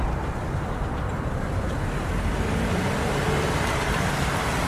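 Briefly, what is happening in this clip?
City street traffic ambience: a steady wash of passing cars.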